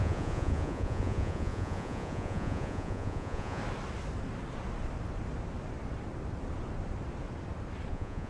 Ploumanach, Lighthouse - Heavy waves crushing into rocks
La mer est souvent agité au phare de Ploumanac'h. Les vagues sont assourdissantes.
At the Ploumanach lighthouse pretty wild waves crush into the rocks.
Getting closer is dangerous.
/Oktava mk012 ORTF & SD mixpre & Zoom h4n